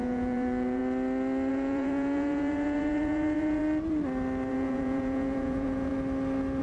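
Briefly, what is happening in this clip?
A Kawasaki Z900's 948 cc inline-four running through an Akrapovic carbon full-system exhaust under way.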